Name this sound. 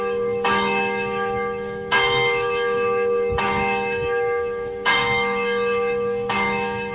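church bell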